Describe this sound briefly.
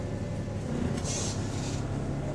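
Double-decker bus engine heard from inside on the upper deck, running with a steady low hum.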